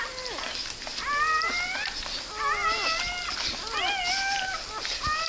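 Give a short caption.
Newborn puppies crying: a steady run of short, high, mewing squeals, most of them rising in pitch, one after another.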